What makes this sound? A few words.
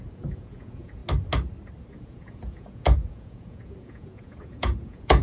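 toggle switch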